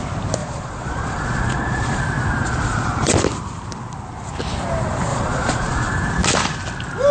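Two sharp cracks of a bat hitting a ball, about three seconds apart, during batting practice into a net.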